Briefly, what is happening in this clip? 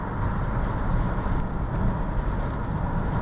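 Steady road and engine noise inside a car cruising at highway speed: a constant low rumble with a faint steady whine over it.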